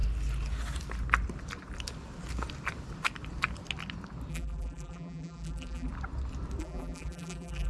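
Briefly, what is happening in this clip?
Cat eating chunky wet food from a foil tray: quick, irregular wet chewing and smacking clicks.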